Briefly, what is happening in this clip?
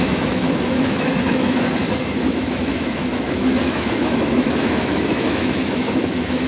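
Freight cars rolling past: a steady rumble of steel wheels with the clickety-clack of wheels crossing rail joints.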